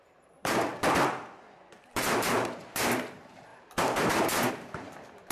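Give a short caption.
A long string of 12-gauge shotgun shots from a Mossberg 930 SPX, a gas-operated semi-automatic, each a sharp bang with a short ringing tail.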